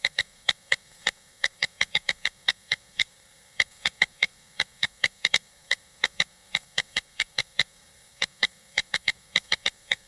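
Keyboard typing clicks: several dozen quick, sharp, identical clicks in uneven runs with short pauses between them. A low hum starts just before the end.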